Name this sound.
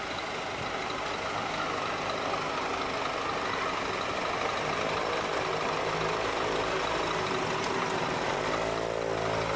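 motorcycle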